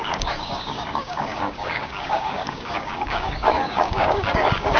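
A flock of flamingos calling together, with many overlapping goose-like honks and a continuous gabble of chatter.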